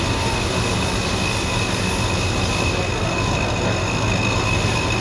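Rottler F69A CNC machine boring a valve seat pocket in a Waukesha cylinder head by circular interpolation: steady machining noise with a high, even whine from the spindle and cutter.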